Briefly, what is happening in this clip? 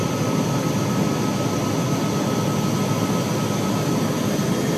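Learjet cabin noise on approach to land: the steady rush of the jet engines and airflow heard from inside the cabin, with a thin steady whine on top.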